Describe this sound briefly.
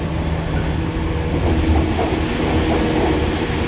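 Tokyu 8500 series electric train running, heard from inside the car over the air compressor: rumble of wheels on track under a steady hum from the Hitachi traction motors, with a few held tones that fade in and out.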